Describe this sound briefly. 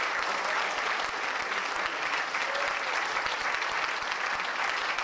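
Theatre audience applauding steadily.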